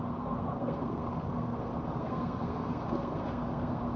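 A steady low machine hum carrying a faint constant tone.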